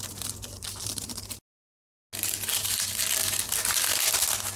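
Scissors cutting folded butter paper, faint at first. After a short gap of dead silence comes the crinkle and rustle of the paper as the cut circle is unfolded, loudest about four seconds in.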